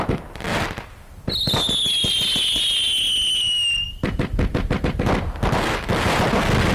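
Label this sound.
fireworks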